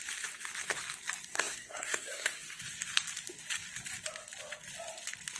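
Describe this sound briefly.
Clear plastic stretch wrap on a parcel crinkling and crackling as hands squeeze and pull at it, trying to open it by hand, with many small crackles.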